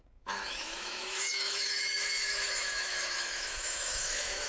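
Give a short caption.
Electric power saw cutting wood in two long runs, with a short stop between them; the motor's whine can be heard falling as it runs down after the first cut.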